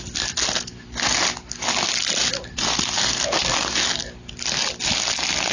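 Clear plastic snack wrappers crinkling as a hand handles and moves individually wrapped pecan spinwheel pastries, in irregular spells with a few brief pauses.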